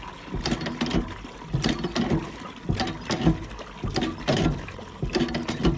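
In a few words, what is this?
water pump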